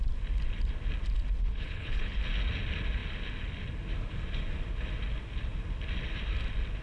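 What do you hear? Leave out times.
Wind buffeting the microphone as a Rans Seavo tandem bicycle rolls along a paved street, with a steady hiss of tyres and drivetrain and a few faint ticks.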